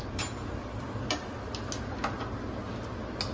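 A few sharp, light clicks, roughly one a second, over a steady low hum.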